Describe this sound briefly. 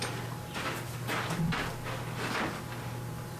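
A wooden mallet striking a hot iron rod clamped in a blacksmith's leg vise. A few scattered taps come first.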